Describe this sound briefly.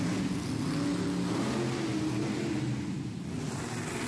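Monster truck engines running hard and revving, the pitch rising and falling, with a few brief lifts off the throttle.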